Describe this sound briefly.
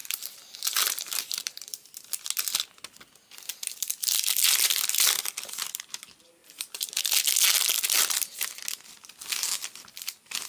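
Foil trading-card pack wrappers of Bowman Chrome hobby packs being crinkled and torn open by hand, in irregular stop-start bursts of crackling.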